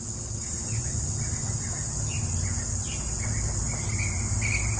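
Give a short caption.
Small birds chirping on and off.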